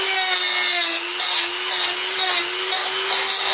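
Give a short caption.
A handheld Dremel-type rotary tool running at a steady high pitch while its small bit grinds rust out of the eye of a forged steel hammer head.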